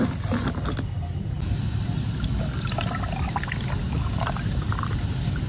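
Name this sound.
ice and pouring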